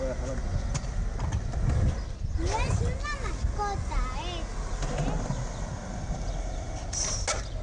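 Skateboard wheels rolling over a concrete skate bowl, a low steady rumble. Near the end comes a single sharp clack, the loudest sound.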